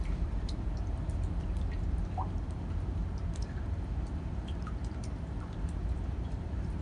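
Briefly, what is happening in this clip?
Winter rain dripping: scattered, irregular drops ticking over a steady low background noise.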